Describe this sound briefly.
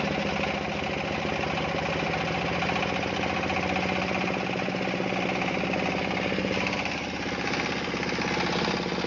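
Diesel boat engine knocking at idle.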